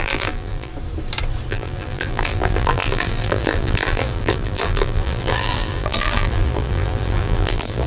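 Scattered light clicks and taps of plastic containers and lids being handled, clustered at the start and near the end, over a low steady hum.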